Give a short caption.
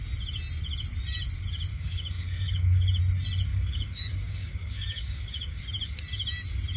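Night chorus of crickets and other insects: steady high-pitched trilling.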